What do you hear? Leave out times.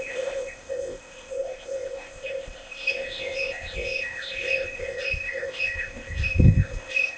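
Wild birds calling.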